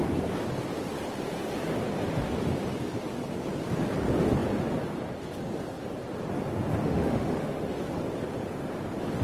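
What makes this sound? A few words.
waves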